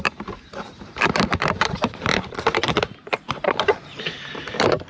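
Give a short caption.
Close handling noise from a camera and fishing gear being grabbed and moved.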